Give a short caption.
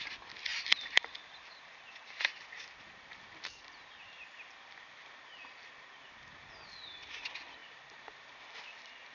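Bird calls.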